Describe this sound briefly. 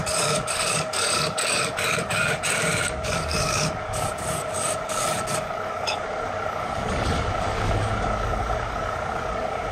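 Electric wood lathe running with a steady hum while a hand-held turning tool cuts into the spinning wood blank, a rough rasping scrape that comes and goes as the tool is pressed on and eased off.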